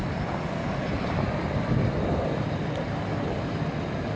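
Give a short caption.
Tractor diesel engine pulling a loaded dump trailer.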